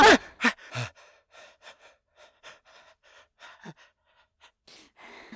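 A loud, wavering cry breaks off in the first half-second. It is followed by a run of short, shaky gasping breaths, two or three a second, the frightened breathing of someone held at knifepoint.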